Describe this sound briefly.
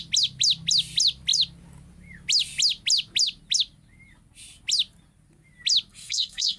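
Bar-winged prinia singing.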